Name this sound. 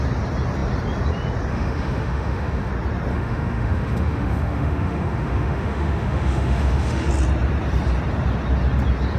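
outdoor ambience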